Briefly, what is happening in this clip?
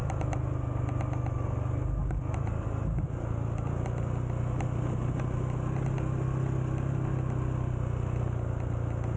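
A motor vehicle running steadily while on the move, heard on board: a constant low engine drone with road and wind noise, and light knocks from time to time.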